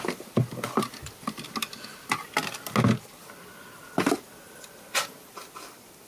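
Scattered light clicks and taps of things being handled on a desk: a pair of glasses picked up and unfolded, and hands moving paper. There are a few sharper knocks, about three seconds and about four seconds in.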